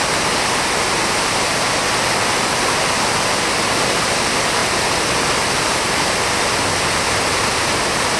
Orléans, fontaine Place du Martroi
Fontaine de droite à la place du Martroi, Orléans (45 - France)
16 May 2011, 11:14